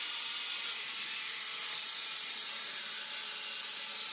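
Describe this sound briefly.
Handheld electric circular saw cutting wooden cladding panels.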